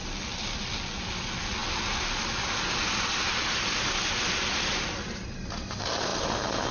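A rushing hiss that swells over a few seconds and dies away, then a shorter, louder burst of hiss about five and a half seconds in.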